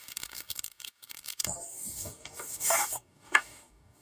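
A metal hand tool working a fastener on a wooden tiller's fitting: many small rapid clicks, then a sharp knock about one and a half seconds in, followed by scraping and rubbing as the tiller is handled, with another knock near the end.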